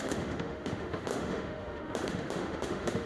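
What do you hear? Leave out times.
Fireworks display: aerial shells bursting overhead, many bangs in quick succession.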